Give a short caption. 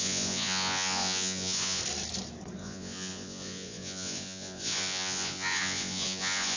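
Hands crumbling dry sand-cement and charcoal chunks.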